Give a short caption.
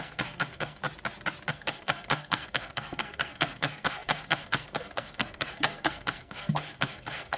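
Hand trigger spray bottle squeezed rapidly and repeatedly, misting water onto a seed tray of potting mix.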